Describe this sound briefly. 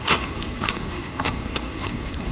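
Metal spoon pressing and scraping soaked tamarind pulp against a stainless-steel mesh strainer: quiet, irregular wet squelches and small clicks of the spoon on the mesh.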